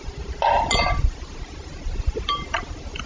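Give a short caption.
A fork beating two raw eggs in a small glass bowl: a fast run of light clinks as the fork strikes the glass.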